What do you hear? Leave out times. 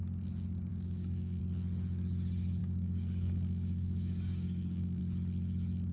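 Spinning fishing reel being cranked, a light mechanical whir, over a steady low hum that is the loudest sound throughout.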